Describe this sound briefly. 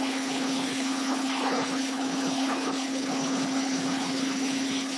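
Electric pressure washer running steadily, its motor and pump holding a constant whine under the hiss of the high-pressure water spray blasting mud off an ATV.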